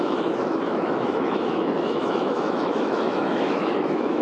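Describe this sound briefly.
Small burner firing a backyard melting furnace, running with a steady rushing noise as the aluminum charge melts.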